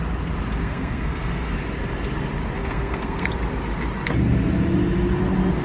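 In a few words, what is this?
car engine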